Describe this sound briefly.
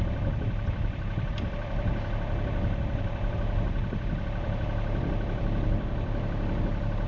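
Mini excavator's engine idling steadily.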